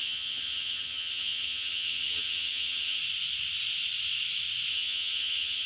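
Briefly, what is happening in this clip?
Night insect chorus.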